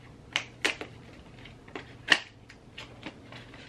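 Irregular crackles and clicks of plastic packaging being handled and opened, the loudest about two seconds in.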